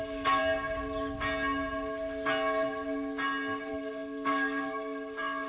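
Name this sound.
church bell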